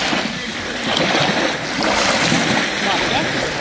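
Small lake waves lapping against a sandy shore, rising and falling in swells, with wind blowing on the microphone.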